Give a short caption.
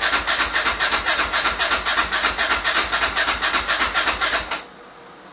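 Yamaha Raptor 660's rebuilt single-cylinder four-stroke engine, bored to 686, being cranked on its electric starter without catching.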